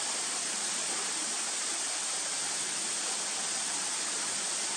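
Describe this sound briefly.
A waterfall pouring down a mossy rock face and splashing onto rocky ledges: a steady, hissing rush of falling water.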